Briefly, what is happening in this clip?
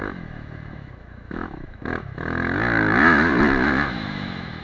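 Dirt bike engine, ridden on a dirt track, revving up hard and backing off again and again.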